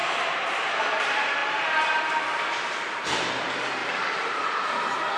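Ice rink arena ambience of overlapping voices from spectators and players during a stoppage in play, with one sharp knock about two and a half seconds in, like a stick or puck striking ice or the boards.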